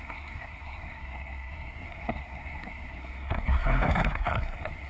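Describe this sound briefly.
Touring motorcycle riding down a town street, heard from a camera mounted on the bike.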